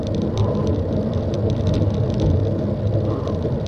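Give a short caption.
Steady wind and road noise on the action camera of a road bicycle climbing at low speed.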